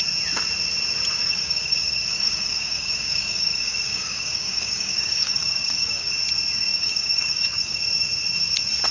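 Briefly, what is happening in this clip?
Insects droning steadily in a continuous high-pitched whine, with a few faint clicks and short chirps scattered over it.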